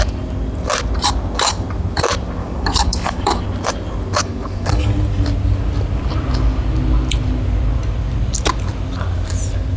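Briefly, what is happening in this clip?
Close-up chewing and crunching of stir-fried bean sprouts.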